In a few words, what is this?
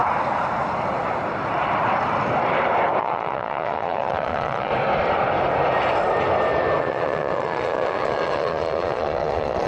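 jet engine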